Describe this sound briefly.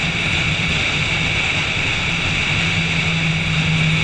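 A car's engine running hard on track.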